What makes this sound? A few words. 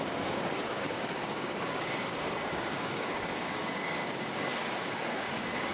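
aircraft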